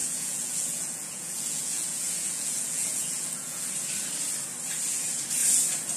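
Soy sauce pouring in a thin stream from a plastic bottle into a stainless steel bowl, over a steady hiss, with one sharp click about six seconds in.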